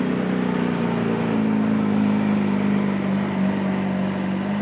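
Diesel pulling pickup at full throttle, dragging a loaded pulling sled; the engine holds one loud, steady drone whose pitch dips slightly about one and a half seconds in.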